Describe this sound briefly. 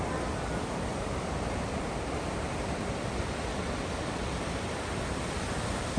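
Firehole Falls, a waterfall on the Firehole River, pouring over rock ledges in a steady, even rush of water.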